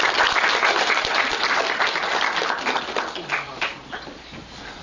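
Audience applauding, the clapping thinning and dying away about four seconds in.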